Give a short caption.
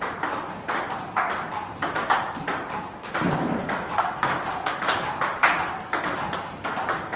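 Table tennis rally: the plastic ball clicking in quick succession off the paddles and the table.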